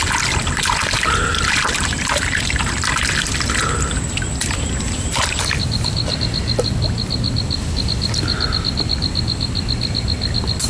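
Water splashing and trickling, with irregular clicks and splashes through the first half. About halfway a rapid, high, evenly pulsed call starts and keeps going.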